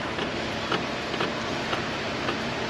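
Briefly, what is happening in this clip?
Steady mechanical hum and hiss of background machinery, with scattered light metallic clicks as hands work at a truck engine's alternator.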